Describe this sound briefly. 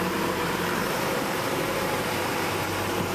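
Diesel engine of a backhoe loader running steadily as it pushes snow with its front bucket.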